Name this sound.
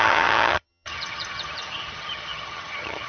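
outboard motor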